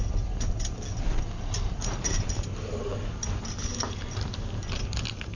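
Thin plastic ice-pop tube packets crinkling and rustling as they are handled, with light clicks and knocks of plastic bottles and a plastic funnel being moved about; a couple of sharper knocks stand out, one near the start and one past the middle.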